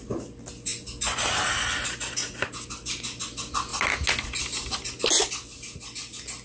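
Graphite pencil drawing lines on a sheet of paper on a table, with the paper handled and shifting, and a few sharp clicks about halfway through.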